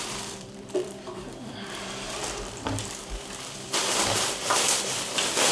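Clear plastic bag crinkling and rustling as it is handled and pulled open. It is quieter in the middle and denser and louder from about three and a half seconds in.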